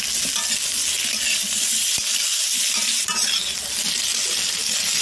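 Boiled potato cubes sizzling as they fry in a steel kadhai, stirred with a steel spatula that scrapes the pan and knocks against it with several sharp clicks.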